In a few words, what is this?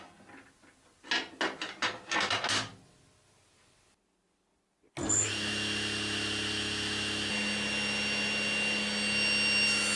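table saw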